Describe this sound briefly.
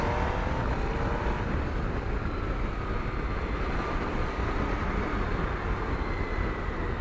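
MV Agusta Turismo Veloce 800's three-cylinder engine accelerating.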